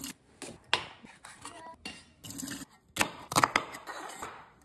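Kitchen knife cutting through onion on a wooden cutting board: a series of sharp, irregular cutting strokes, the loudest a little over three seconds in.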